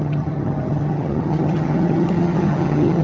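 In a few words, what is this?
foil wrapper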